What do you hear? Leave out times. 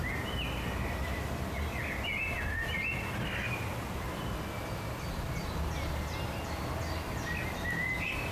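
Small birds chirping in short clusters of quick high notes, on and off, over a steady low background rumble.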